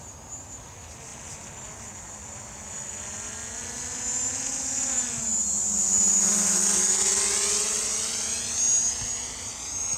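A passing motor's whining hum with several pitches. It slowly swells to its loudest about six and a half seconds in, its pitch dropping as it passes, then fades.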